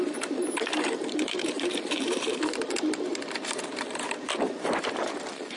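Socket ratchet clicking rapidly as the airbox's 10 mm bolts are backed out, with a few louder clicks and knocks of the tool against the fittings.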